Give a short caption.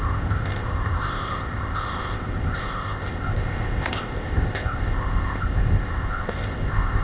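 Crows cawing repeatedly in short calls over a low rumble.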